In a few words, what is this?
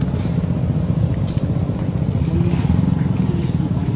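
engine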